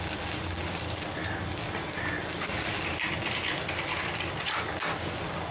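Melted butter sizzling gently in a pan over a very low flame: a steady fine crackle, with three sharper pops in the second half.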